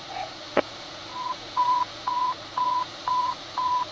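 Fire-dispatch radio alert tone heard over a scanner: a sharp click, then a series of six short, steady single-pitch beeps, about two a second. The tone marks a dispatch announcement about to be broadcast.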